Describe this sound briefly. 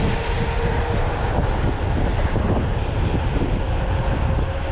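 Mountain bike ridden over a rough track: wind rushing over the chest-mounted camera's microphone and tyre rumble, with frequent small rattles and knocks from the bike.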